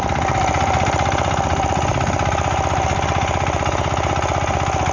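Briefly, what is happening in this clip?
6 HP single-cylinder diesel engine of a Kisankraft power weeder running steadily under load as its tines cultivate the soil, a fast even clatter.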